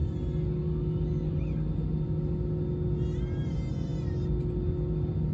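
Airbus A320-216's CFM56 engines idling during taxi, heard inside the cabin over the wing: a steady loud rumble with a constant low drone.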